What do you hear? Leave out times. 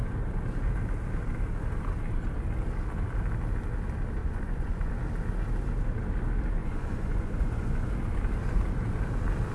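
Steady low rumble of a car driving on a rough country road.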